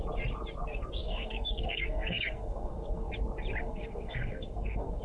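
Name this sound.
songbird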